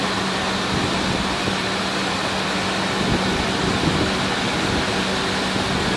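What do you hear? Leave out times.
Stargate S6 automatic rollover car wash running as it washes a car: a steady machine hum under an even rushing of its brushes and water.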